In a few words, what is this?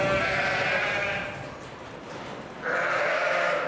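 sheep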